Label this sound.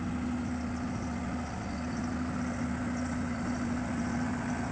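excavator engine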